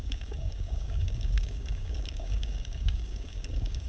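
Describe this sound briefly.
Underwater sound picked up by an action camera while snorkelling.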